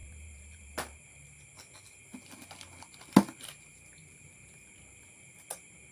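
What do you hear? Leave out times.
Steady high chirring of night insects, with a few sharp knocks and clicks from things being handled on a table.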